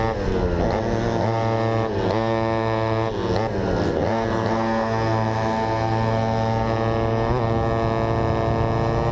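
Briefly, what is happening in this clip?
Vintage McCulloch MC-91 two-stroke kart engine racing. The pitch dips and climbs again several times through the turns.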